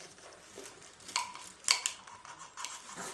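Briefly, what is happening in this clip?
Plastic stacking cups and toys knocking and clattering together as a baby handles them: a run of irregular clicks and knocks.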